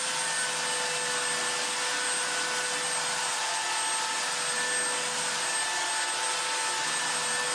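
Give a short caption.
Handheld electric sander running steadily on wooden floorboards: a constant motor whine over a steady hiss of sanding.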